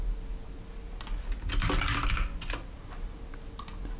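Computer keyboard typing a short word: a quick run of keystrokes about two seconds in, with a few single clicks before and after.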